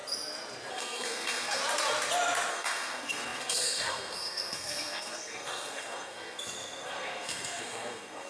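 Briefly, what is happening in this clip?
Players' voices and calls echoing in a large gymnasium, with a volleyball being bounced and struck and short high squeaks from sneakers on the hardwood floor.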